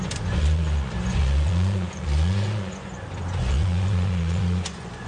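Lifted Jeep Cherokee's engine revving up and back down about four times under load as it crawls over logs and dirt, the last rev held for about a second before it drops back near the end.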